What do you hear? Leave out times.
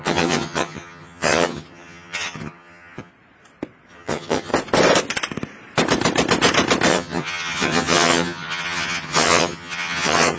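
Machine-gun fire.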